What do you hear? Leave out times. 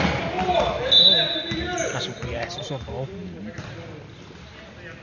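Basketball game in a large sports hall.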